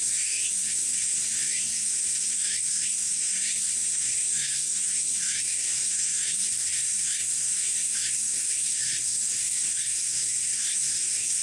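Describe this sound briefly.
Cicadas shrilling in summer trees: a dense, steady high buzz.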